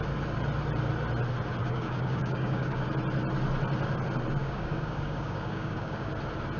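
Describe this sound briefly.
A vehicle's engine droning steadily at low road speed, heard from inside the cab.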